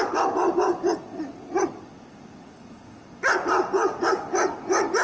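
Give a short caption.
German Shepherd barking loudly at the person filming, in quick runs of two to six barks with short pauses between them. This is territorial barking, shown as a sign of a dominant-aggressive dog.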